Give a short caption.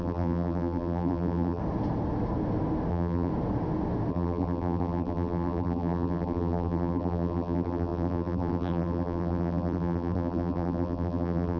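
Steady engine and airflow noise inside the cabin of a Boeing 777-200ER with Rolls-Royce Trent 892 engines during descent, with a steady low hum running through it.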